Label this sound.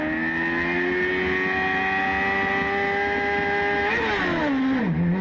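race car engine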